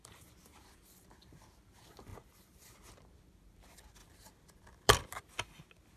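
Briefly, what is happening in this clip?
Plastic DVD keep cases being handled, opened and snapped shut.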